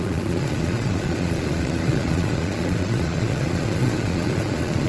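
Ford truck's engine idling steadily, a low even running sound.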